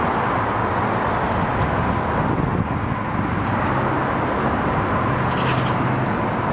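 Steady outdoor traffic noise, with a low hum coming in about halfway through.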